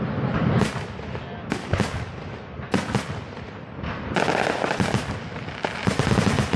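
Fireworks display: aerial shells bursting with sharp bangs, one at a time every second or so at first, then two quick runs of rapid bangs and crackles about four and a half and six seconds in.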